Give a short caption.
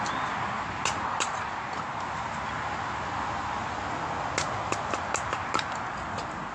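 Sharp wooden knocks and cracks of kindling being split with a knife and a wooden baton.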